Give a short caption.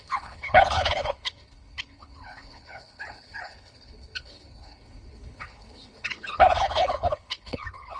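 Domestic turkey gobbling.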